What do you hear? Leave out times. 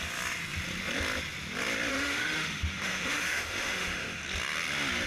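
Motocross bike engine ridden hard on a dirt track, heard on board: the pitch repeatedly rises and drops as the rider accelerates, shifts and backs off.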